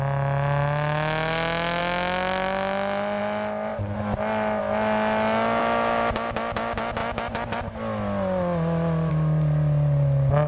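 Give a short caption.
Open-top roadster's engine during an autocross run, heard from inside the cockpit: the revs climb and fall again and again as the car accelerates down straights and slows for turns, with wind and road noise underneath.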